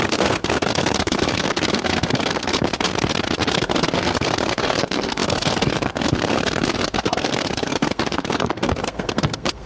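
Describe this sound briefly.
Fireworks display.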